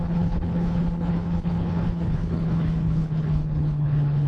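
2007 Suzuki GSX-R 750's inline-four engine running at a steady cruise under way, its note sagging slightly lower toward the end.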